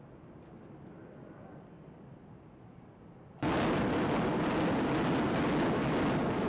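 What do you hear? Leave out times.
Explosive demolition charges imploding a high-rise office building.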